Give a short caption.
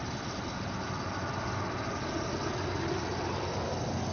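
Steady hum of road traffic and an engine under the dense, continuous chatter of a huge flock of birds gathering in roadside trees and on power lines.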